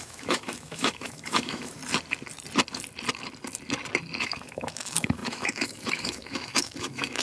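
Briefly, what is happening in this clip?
Close-miked biting and chewing of a whole, uncut cheese gimbap roll (rice and cheese wrapped in dried seaweed).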